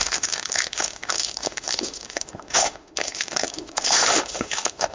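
Foil trading-card pack wrapper crinkling as it is handled, with cards sliding and flicking against each other. The sound comes as short, irregular scrapes and crackles, loudest about three and four seconds in.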